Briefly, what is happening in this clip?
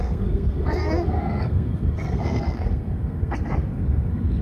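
Domestic tabby-and-white cat chattering at prey she has in sight.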